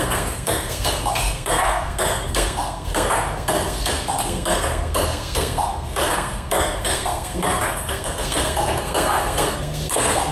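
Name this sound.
table tennis ball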